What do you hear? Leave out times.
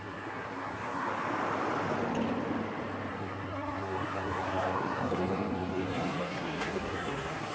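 Street traffic: cars passing one after another, about five pass-bys that each swell up and fade.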